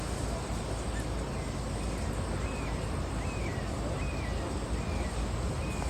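A bird calling a series of short, high, dipping notes, about two a second, over a steady low rumble.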